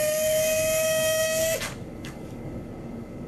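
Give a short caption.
Surgical power wire driver spinning a guide wire into the base of the fifth metatarsal.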